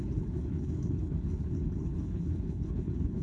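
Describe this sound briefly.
Boeing 757-200 cabin noise on approach, heard from a window seat over the wing: a steady, loud, low rumble of engines and airflow, with a faint steady whine above it.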